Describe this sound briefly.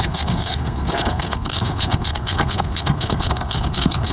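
Ratchet wrench clicking as it backs a corroded spark plug out of the V6's cylinder head.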